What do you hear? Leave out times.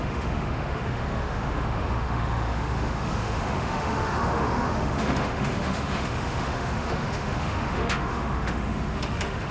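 Diesel engine of a John Deere 245G track excavator running steadily as it digs and swings through concrete debris.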